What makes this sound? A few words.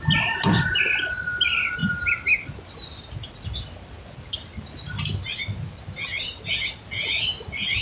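handling noise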